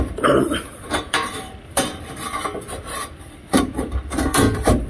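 A hand rubbing and pressing along a bare welded steel sill panel: irregular scuffing with short knocks, busier and louder near the end.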